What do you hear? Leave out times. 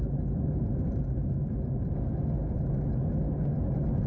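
Steady low rumble of wind buffeting and tyre-on-road noise, picked up by a bicycle-mounted action camera while riding, with a few faint clicks.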